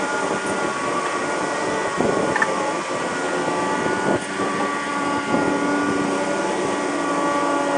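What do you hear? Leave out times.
Kubota KX033 compact excavator's diesel engine running steadily.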